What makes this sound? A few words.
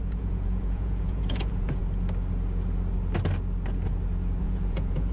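hand tools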